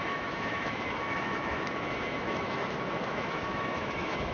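MV-22 Osprey tiltrotor running on the ground nearby: a loud, steady roar of rotors and turboshaft engines with a steady high turbine whine over it.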